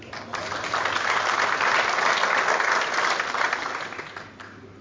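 Snooker audience applauding a potted black. The clapping swells about half a second in and dies away after about four seconds.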